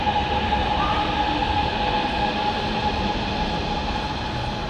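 Wuhan Metro train running, heard from inside the carriage: a steady rumble and hiss with a steady whine, the loudness easing slightly toward the end.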